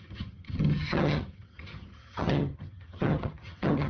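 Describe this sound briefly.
Hollow-core interior door and its wooden split jamb knocking and bumping as the pre-hung unit is handled and set into the rough opening: a string of irregular dull thunks.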